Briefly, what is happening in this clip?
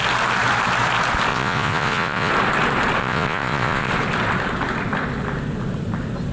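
Audience applauding.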